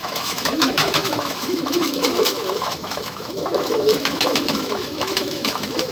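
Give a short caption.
A flock of domestic pigeons, Turkish başka breeds, cooing steadily with many overlapping low calls.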